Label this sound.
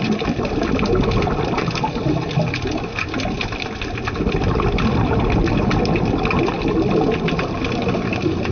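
underwater bubbles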